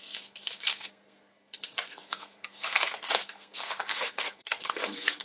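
Paper and plastic film of a self-seal sterilization pouch crinkling and tearing as its indicator strip is pulled off and a bandage roll is slid inside: a run of short crackles and rustles with a brief pause about one and a half seconds in.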